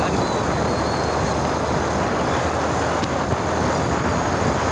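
Motorcycle riding along at road speed, heard from the rider's seat: a steady, unbroken rush of engine, road and wind noise.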